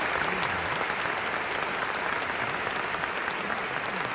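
A large audience clapping steadily, a dense continuous applause that eases off slightly toward the end.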